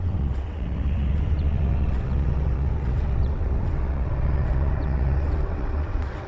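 A motor vehicle's engine running as a steady low hum, louder from about a second in and easing off near the end.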